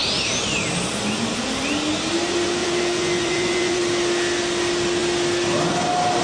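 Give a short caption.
CNC router spindle spinning up.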